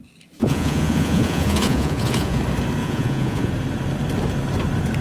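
Steady road and engine noise inside a moving passenger van, starting abruptly about half a second in.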